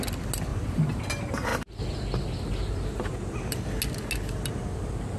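A few light clinks and taps of steel plates and bowls while dough is handled, some in the first second and a half and a small cluster about four seconds in, over faint outdoor background.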